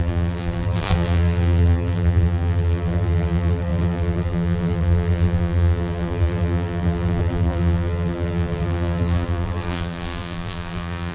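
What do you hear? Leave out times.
Toyota FJ Cruiser's 4.0-litre V6 running steadily under load as it climbs a dirt trail, with a broad rush of tyre and road noise.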